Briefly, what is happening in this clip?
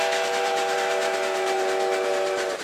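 Steam locomotive whistle blowing two long blasts, several notes sounding together as a chord, each blast wavering briefly a couple of times.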